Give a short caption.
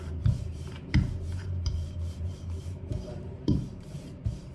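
Wooden rolling pin rolling out bhatura dough on a granite counter.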